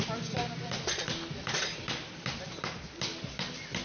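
Trials bicycle hopping again and again on its back wheel on a boulder, each landing a sharp thump, about three a second.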